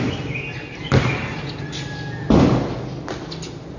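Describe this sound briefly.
Basketball being dribbled on a concrete court under a metal roof.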